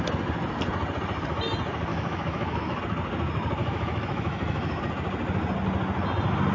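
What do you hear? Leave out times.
Yamaha motorcycle riding along a highway: steady engine hum under rushing wind and road noise.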